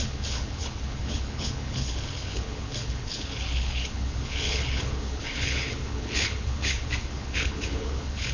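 Fine Accoutrements "Marvel" double-edge safety razor scraping through lather and two days' stubble on the cheek: a series of short, faint rasping strokes.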